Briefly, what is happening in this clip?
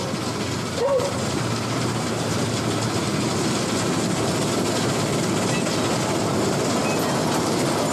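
Miniature railway train passing close by: a small steam locomotive hauling open passenger coaches. The rumble of its wheels on the rails swells steadily as it approaches and stays loud as the coaches run past.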